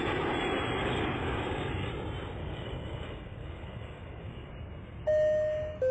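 A broad rushing rumble of airplane engine noise that slowly fades away. About five seconds in, a two-note descending chime sounds, high then low.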